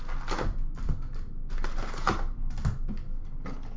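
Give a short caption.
Cardboard trading-card box being torn open and its wrapped card packs crinkling as they are unloaded and handled: a run of short, irregular rustles, tears and clicks.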